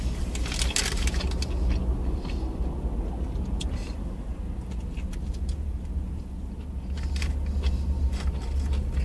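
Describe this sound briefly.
A man eating a crispy fried chicken sandwich: close-up chewing and mouth sounds with short rustling crackles.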